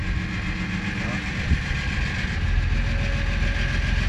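An engine idling steadily, a low pulsing drone with a steady hiss above it, getting somewhat louder a little past halfway.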